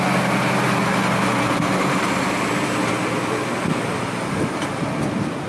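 Iveco heavy recovery truck's diesel engine running as it tows the wrecked race truck past, growing fainter, with a few sharp knocks.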